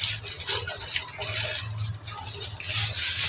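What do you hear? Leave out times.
Aluminium foil crinkling and rustling as it is peeled off a plastic ice-lolly mould and crumpled by hand, in irregular crackles.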